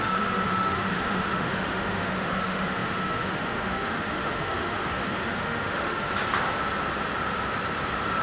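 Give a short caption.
Gehl telehandler's diesel engine running steadily, with a steady high whine over it and a few brief clicks.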